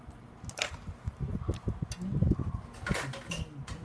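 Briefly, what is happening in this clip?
A metal spoon and chopsticks tossing a salad in a metal mixing bowl, with irregular clinks and scrapes of the spoon against the bowl over a steady low hum.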